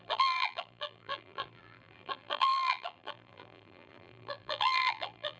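Bantam chickens clucking in a quick series, about three or four clucks a second, with three louder, longer calls about two seconds apart.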